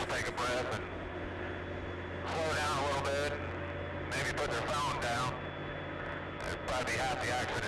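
Speech in short phrases over the steady low drone of a vehicle engine. The drone is a little stronger through the middle.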